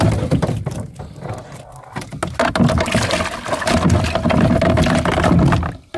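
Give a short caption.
A wire-mesh fish trap being hauled up and handled in a rowing boat: water pouring and pattering off the mesh, with irregular knocks of the trap and the fish inside against the boat.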